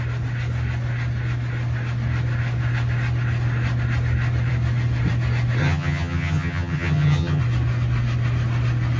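Steady low hum with faint, repeated scratchy rubbing as a curl sponge is pressed and worked over short 4c hair.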